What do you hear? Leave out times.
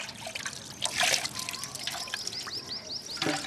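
Whole dressed chickens being dropped into a large aluminium pot of water, with irregular splashes and sloshing as each goes in.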